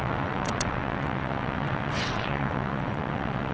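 A steady rushing noise with two sharp clicks just under a second in and a brief falling hiss about two seconds in, as a cooked king crab is lifted out of a steaming cast-iron Dutch oven.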